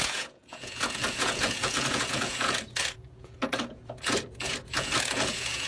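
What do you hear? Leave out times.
Impact wrench hammering on the steel nuts of the air-spring mounts.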